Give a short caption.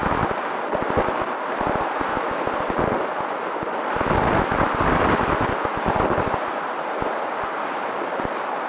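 Heavy wind buffeting on the microphone of a camera riding on a Freewing 737-800 RC model jet as it flies its approach in strong wind. The noise is a rough, crackling rush with several gusty surges, over a faint steady tone from the jet's electric ducted fans.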